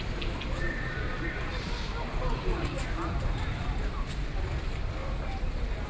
Fuxing Road, Shanghai - Walking across the different streets
Walking across the different streets, Walking on the street, Traffic Sound, Binaural recording, Zoom H6+ Soundman OKM II
Xuhui, Shanghai, China, 3 December 2013